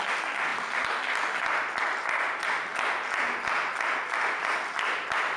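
Audience applause that settles, about half a second in, into rhythmic clapping in unison at roughly three claps a second.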